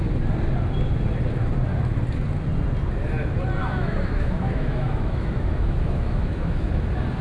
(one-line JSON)
{"title": "中山區正義里, Taipei City - Walking in the streets at night", "date": "2014-02-28 21:35:00", "description": "walking in the Street, Through a variety of different shops\nPlease turn up the volume a little\nBinaural recordings, Sony PCM D100 + Soundman OKM II", "latitude": "25.05", "longitude": "121.52", "timezone": "Asia/Taipei"}